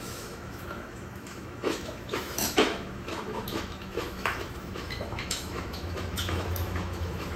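Light clicks and taps of chopsticks and a spoon against bowls while two people eat, loudest between about one and a half and two and a half seconds in.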